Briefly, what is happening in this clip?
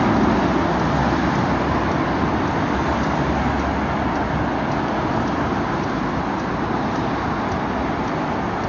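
A city tram passes along street rails.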